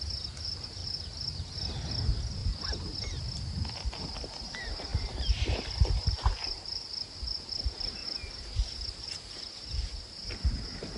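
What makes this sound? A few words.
insect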